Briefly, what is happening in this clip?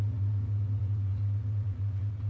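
A large flat gong on a floor stand ringing on after a soft-mallet strike: a deep, low hum with overtones that waver slowly, fading gradually.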